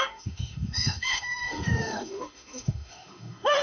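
A rooster crows once in the middle, one long call that falls in pitch at the end. A dog barks once near the start and again near the end.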